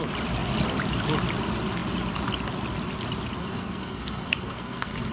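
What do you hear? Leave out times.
Steady wash of water with scattered small drips and ticks over it, the sound of light rain and flowing water on the river.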